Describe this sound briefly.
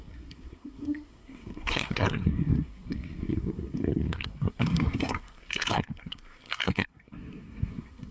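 Sea water sloshing and gurgling around a diver's action camera as it moves between the surface and underwater, with splashes and many sharp knocks scattered through.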